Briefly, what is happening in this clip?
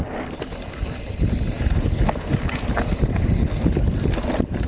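Mountain bike clattering down a rough, rocky trail, with frequent knocks and rattles as the tyres and frame hit stones, over heavy wind buffeting the camera microphone.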